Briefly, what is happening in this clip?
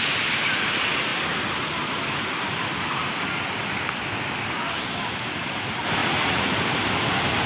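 Steady loud rush of a waterfall and the water cascading over rocks below it.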